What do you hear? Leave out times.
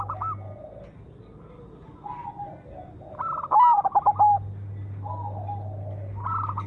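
Zebra dove (perkutut, silver colour variety) cooing.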